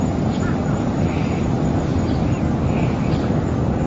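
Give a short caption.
Steady low outdoor background noise, with a few faint, short bird chirps.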